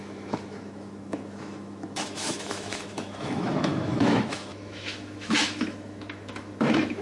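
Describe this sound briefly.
Kitchen handling sounds as a drip coffee maker is made ready: a drawer opening and closing, paper coffee filters rustling, and the machine's plastic lid and filter basket clicking and knocking.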